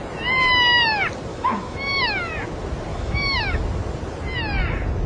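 Elk calling from a herd: a series of about five high-pitched calls, each sliding down in pitch and lasting less than a second, over faint background noise.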